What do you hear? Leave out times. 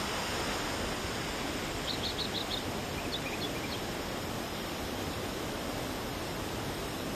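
Steady outdoor hiss of moving air and water.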